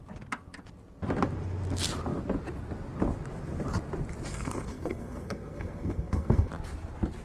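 Scattered light knocks and clicks of plastic car body parts being handled and pushed into place on a rear bumper, with a louder knock near the end. A low steady background noise comes in about half a second in.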